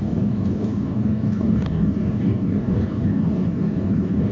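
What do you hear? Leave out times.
Cabin noise of an Airbus A350-1000 on the ground, its Rolls-Royce Trent XWB engines running as it taxis: a steady low rumble.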